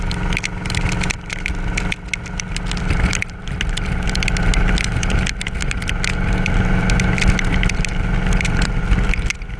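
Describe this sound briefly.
Motorcycle at road speed heard from the rider's camera: the Yamaha Royal Star's V4 engine running steadily under heavy wind rush on the microphone, with frequent crackling ticks through it.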